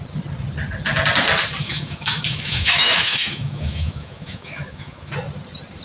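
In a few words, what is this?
bird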